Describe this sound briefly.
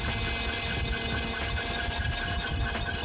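Van engine idling after a cold start, a low rumble with a steady high-pitched whine over it: the weird noise it makes when started in the cold, which the owner suspects is the serpentine belt.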